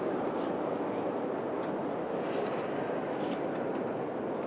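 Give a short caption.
Steady murmur of a large crowd, many people talking at once so that no single voice stands out.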